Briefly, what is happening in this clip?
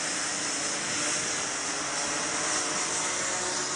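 Several two-stroke racing kart engines buzzing at high revs, their pitches overlapping and wavering up and down as the pack laps the circuit.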